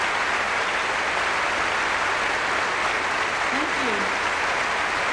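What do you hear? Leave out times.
Large concert audience applauding steadily.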